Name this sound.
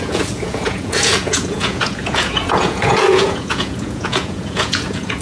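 eating utensils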